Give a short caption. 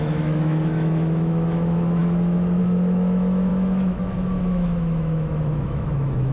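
Mini Cup race car engine at full racing load, its pitch climbing slowly and drawn out through the gears.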